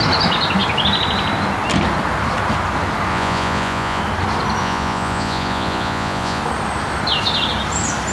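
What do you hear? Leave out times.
GWR 4575 Class 2-6-2T tank engine 5542 drifting slowly closer, a faint steady sound under birdsong.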